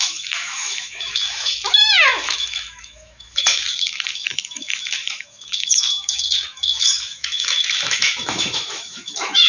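Baby otter and kitten play-fighting on a plastic play mat: scuffling and rustling, with a squealing animal cry that falls steeply in pitch about one and a half seconds in and another short cry near the end.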